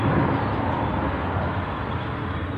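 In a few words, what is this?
traffic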